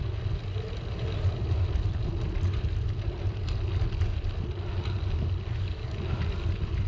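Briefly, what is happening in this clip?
Steady low rumble of a bicycle riding on a tarmac path: road tyres rolling, with wind from the bike's own speed buffeting the camera microphone.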